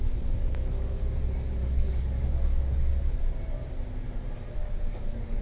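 Inside a moving bus: steady engine and road rumble heard in the cabin, with the deep rumble easing about two and a half seconds in.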